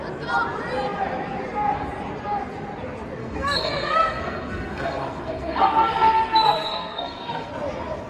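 Voices shouting and calling out over crowd chatter, echoing in a large gymnasium. The shouting is louder about half a second in, again around three and a half seconds in, and loudest around five and a half to six and a half seconds in.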